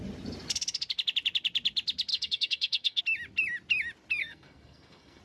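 Kapas tembak bulbul singing: a fast rattling trill of about two and a half seconds, then four quick slurred whistles that each fall in pitch.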